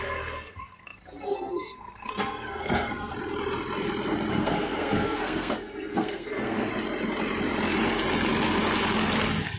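Backhoe loader's diesel engine working under load, its revs rising and dropping as the front loader bucket pushes and tips broken stone rubble. Stones clatter, with a few sharp knocks around the middle.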